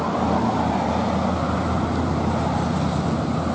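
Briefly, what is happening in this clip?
Heavy diesel trucks, among them a FAW JH6 tractor unit, driving past on a highway: engines running with a steady low hum and tyre noise on the asphalt, with vehicle horn toots.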